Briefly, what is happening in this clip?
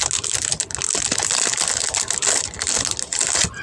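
Clear cellophane candy bag crinkling as it is handled and pulled off a stick of sugared marshmallow candies.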